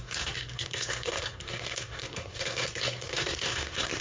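Plastic soft gel nail tips clicking and rattling against each other as they are handled and put back into their plastic packaging: a quick, irregular run of light clicks with some crinkling of the plastic.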